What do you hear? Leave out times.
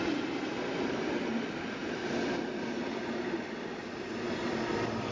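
Passenger coaches rolling past close by, their wheels clattering over the rail joints.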